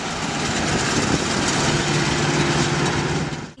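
A John Deere tractor pulling a round baler as it bales hay. The tractor engine's steady drone runs under a broad mechanical rush from the working machinery, and the sound stops abruptly just before the end.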